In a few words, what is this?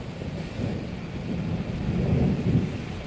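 wind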